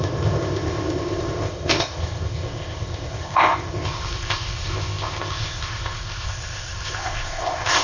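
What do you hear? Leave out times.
Metal clinks and knocks of a stainless-steel Turkish double teapot being handled as tea is brewed: a few single knocks.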